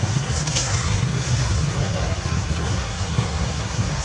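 Wind buffeting the microphone: a steady low rumble under an even outdoor hiss, with a couple of faint short high sounds under a second in.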